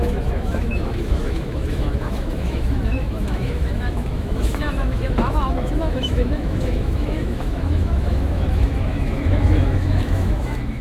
Berlin, Friedrichstr., bookstore - christmas ambience
22.12.2008 15:40, christmas again, which presents other than books? crowded bookstore as usual.
Berlin, Germany